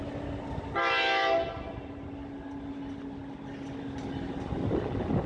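Tri-Rail commuter train sounding one short horn blast about half a second in, lasting under a second. Toward the end the rumble of the approaching train grows louder.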